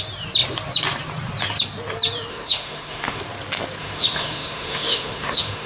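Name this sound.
chick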